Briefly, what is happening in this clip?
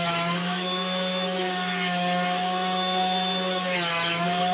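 Benchtop thickness planer running steadily, its motor pitch sagging each time a curly maple board is taken by the cutterhead.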